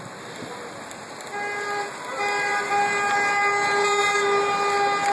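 A vehicle horn honks briefly about one and a half seconds in, then is held steady for about three seconds, over the hiss of street traffic.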